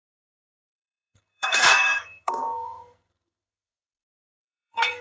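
Metal kitchenware clanging: two ringing clangs about two seconds in, then two more about five seconds in, each leaving a short metallic ring.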